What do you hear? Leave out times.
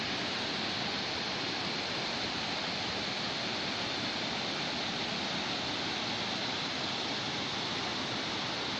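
Rocky stream rushing over boulders and small cascades: a steady, even rush of water.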